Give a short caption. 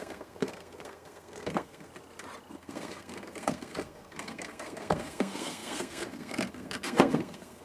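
Hard plastic parts of a Hunter 32500 evaporative humidifier being handled and fitted back together: irregular clicks, knocks and light rattles.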